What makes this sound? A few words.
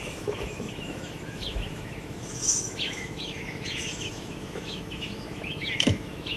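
birds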